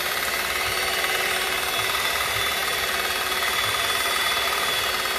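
Electric hand mixer running steadily at a constant speed, its motor giving a steady whine as the beaters whip a cream mixture in a glass bowl.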